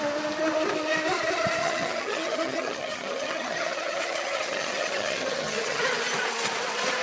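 Electric radio-controlled racing boats running flat out, their motors making several steady whines at different pitches over the hiss of spray. Two of the lower whines stop about halfway through, while the highest slowly sinks in pitch.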